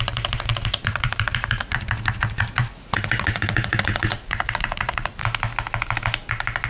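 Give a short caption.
Typing on a Keychron Q1 aluminium mechanical keyboard with factory-lubed Gateron Pro Red linear switches, Cherry Notion PBT dye-sub keycaps and a tape mod: quick runs of key strokes.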